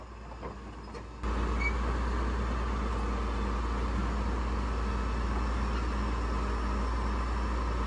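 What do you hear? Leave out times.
Caterpillar D8R bulldozer's diesel engine running under load while it crawls onto a lowboy trailer, with repeated clanks from its steel tracks.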